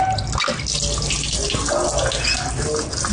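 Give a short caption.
Engine coolant dripping and trickling out of the open thermostat housing of a 1997 Mitsubishi Lancer as the old thermostat is worked out of it by hand, with a couple of sharper clicks.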